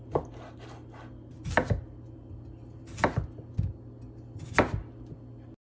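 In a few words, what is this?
knife chopping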